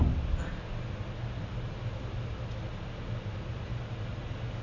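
A sharp metallic knock right at the start and a fainter click just after, from piston, rings and screwdriver being worked into the compressor's cylinder, over a steady low hum.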